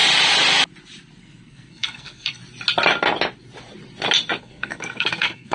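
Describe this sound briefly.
Table saw running steadily while a strip of wood is fed across it on a crosscut sled.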